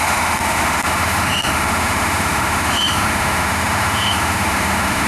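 Young kittens mewing: about five short, high cries, one every second or so. Two sharp clicks come near the start, and a steady low hum runs underneath.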